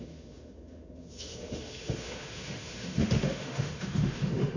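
Pot of boiled red potatoes and their hot cooking water being drained into a kitchen sink: water splashing and rushing, building from about one and a half seconds in, with heavier thuds from about three seconds in as the bulk pours out.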